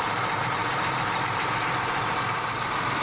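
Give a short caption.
An engine idling steadily, a tractor's engine sound.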